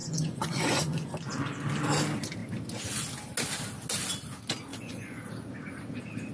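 A few soft scuffs, then two sharp clicks or knocks about half a second apart around the middle; otherwise quiet.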